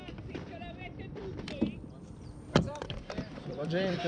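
Knocks and light clatter on a plastic fishing kayak as the paddle and gear are handled, the loudest a sharp knock about three-quarters of the way through, over faint voices.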